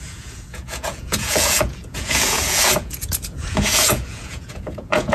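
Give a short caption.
Hand rubbing and brushing against a surface, in uneven bursts with scattered light clicks and scuffs.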